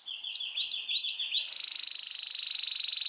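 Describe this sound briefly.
Male domestic canary singing.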